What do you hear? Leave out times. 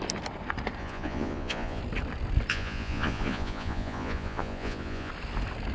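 Mountain bike rolling down a dusty, rocky dirt trail: steady tyre noise on dirt with scattered sharp knocks and rattles as the bike goes over rocks and roots.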